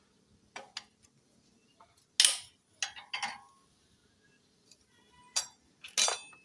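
Pliers and small steel engine parts clinking against each other and the metal basin as the clutch side of a Honda Supra X 125 engine is taken apart. There are several separate sharp clinks, the loudest about two seconds in, and the last ones ring briefly.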